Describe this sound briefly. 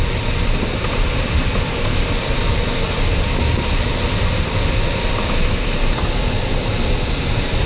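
Steady rush of airflow inside an LS3 sailplane's closed cockpit in gliding flight, heavy in the low end, with a faint thin tone that drifts slowly in pitch.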